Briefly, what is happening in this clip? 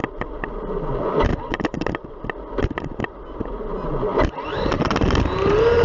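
Traxxas MAXX RC monster truck heard from its own on-board camera.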